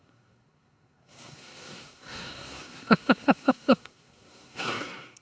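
A man laughing: a quick run of five short chuckles about three seconds in, then a breathy exhale.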